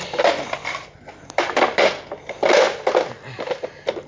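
Plastic Nerf blasters being handled on a tile floor: a few scattered clacks, knocks and scrapes of hard plastic.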